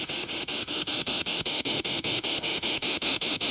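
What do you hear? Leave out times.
Spirit box sweeping through radio stations: a loud, steady hiss of static chopped into rapid fine pulses.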